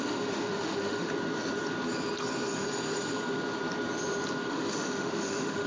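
Steady background hum and hiss with a faint constant tone, and a few faint ticks.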